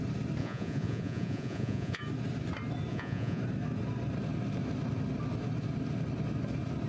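Loud steady low mechanical hum, such as a kitchen extractor fan makes, with a few light clinks of chopsticks and dishes about one and a half to two and a half seconds in.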